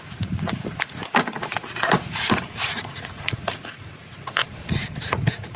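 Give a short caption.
Cordless drill-driver running in short bursts as it drives screws, with clicks and knocks of parts and tools being handled in between.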